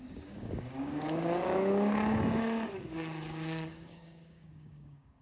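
Sports car engine accelerating hard away, revs climbing, dropping at an upshift about three seconds in, then climbing again and fading into the distance.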